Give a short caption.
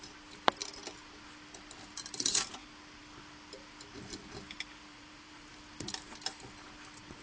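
Plastic pneumatic hose and push-in air fittings being handled with gloved hands: scattered light clicks and rubbing.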